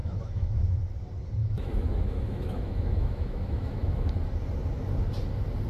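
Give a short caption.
Metro train running, a steady low rumble heard from inside the carriage.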